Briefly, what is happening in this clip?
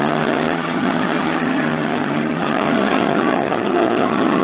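A pack of winged 410 sprint cars racing, their 410-cubic-inch V8 engines running hard at high revs together, so that several engine notes overlap and waver at a steady loudness.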